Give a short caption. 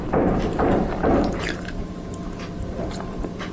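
A person biting and chewing steamed chicken momo.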